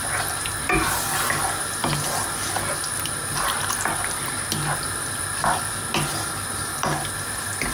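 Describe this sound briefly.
Wooden spatula stirring and scraping chicken in a thick yogurt masala in a non-stick frying pan, with irregular knocks against the pan over a soft, steady sizzle from the low flame.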